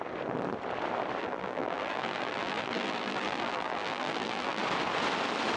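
Wind rushing over the microphone of a camera on a moving motorcycle, a loud even roar that grows a little louder over the first few seconds.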